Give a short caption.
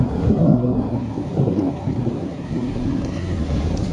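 Thunderstorm: loud rolling thunder rumbling on and off, swelling and fading over steady rain.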